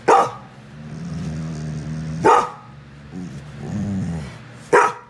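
Pit bull barking three times, about two and a half seconds apart, with low drawn-out growls between the barks.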